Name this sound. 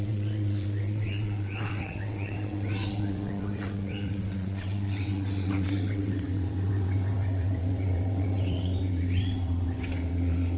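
birds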